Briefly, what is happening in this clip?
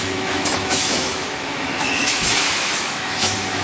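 Rebar mesh welding machine running.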